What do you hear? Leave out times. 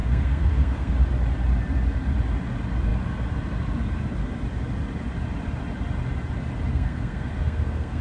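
Double-stacked intermodal freight train rolling past close by.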